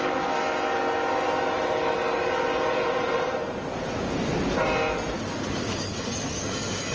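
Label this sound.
freight train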